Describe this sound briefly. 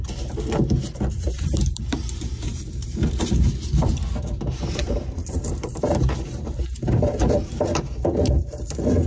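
Handling noise: irregular knocks, rubbing and rustling as a dishwasher's plastic drain hose, water line and fabric strap are pulled and worked through the cabinet.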